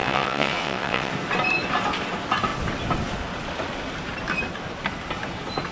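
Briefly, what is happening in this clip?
Small shunting locomotive's engine running steadily as it moves a rake of vintage carriages.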